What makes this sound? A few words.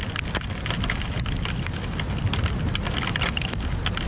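thunder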